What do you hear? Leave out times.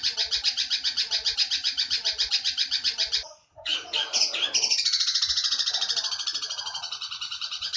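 Oriental dollarbird (tengkek buto) calls in a rapid-fire series: a fast, even run of harsh notes.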